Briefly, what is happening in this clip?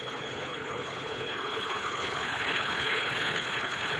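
Diesel engines of a Landini four-wheel-drive tractor and a dump truck working in deep mud, revving up and down again and again.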